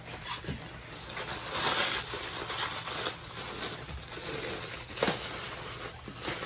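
Bubble wrap rustling and crinkling as it is pulled off a seat headrest, louder for about a second some one and a half seconds in, with scattered crackles and one sharp crackle near the end.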